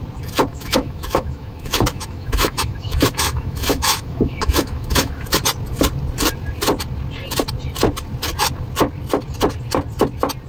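Wide-bladed kitchen knife dicing carrots on a wooden cutting board: irregular sharp knocks of the blade on the board, about two to three a second, with some scraping as the cut pieces are pushed aside.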